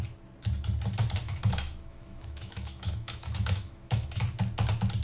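Typing on a computer keyboard: rapid keystrokes in two quick runs, with a lull about two seconds in.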